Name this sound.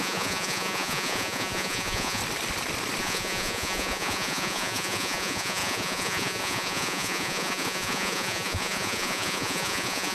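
rain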